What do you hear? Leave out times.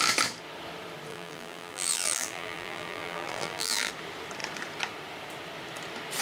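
Cordless drill driving wood screws through metal folding-leg brackets into a wooden table apron, in short runs whose motor whine rises and falls. About a dozen sharp clicks and knocks come between the runs.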